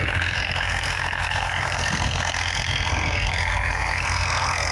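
Farm tractor's diesel engine running steadily, with a steady hiss above it.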